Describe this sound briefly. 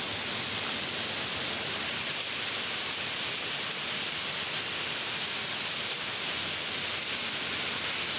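Steady, heavy rain, an even rushing hiss throughout.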